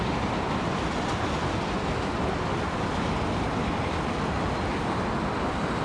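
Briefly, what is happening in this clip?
Freight cars rolling steadily over a steel girder trestle: a continuous rumble of steel wheels on rail.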